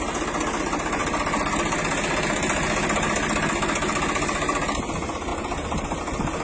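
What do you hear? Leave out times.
Small engine of a DIY mini tractor running with a steady, rhythmic knocking chug.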